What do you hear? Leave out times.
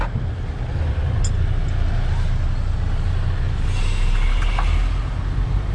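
Heard from inside the cab, a semi-truck's diesel engine runs with a steady low rumble as the truck pulls away and drives along the road.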